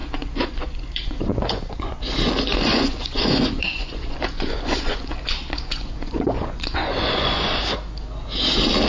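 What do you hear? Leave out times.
Close-miked eating sounds: wide flat noodles in sauce slurped up in several loud bursts, with wet chewing, smacking and mouth clicks between them.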